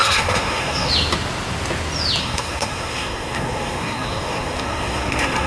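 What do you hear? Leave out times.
Eggs being cracked against a steel pot: a few sharp taps and shell cracks.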